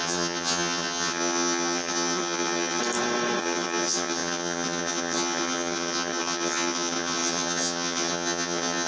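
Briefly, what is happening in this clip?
Steady electrical hum made of several fixed tones, with a few faint clicks of mouth sounds from chewing cake.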